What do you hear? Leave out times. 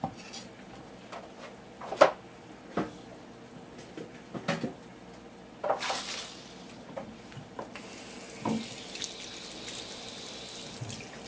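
Food prep on a wooden cutting board: a few light knocks of things being picked up and set down.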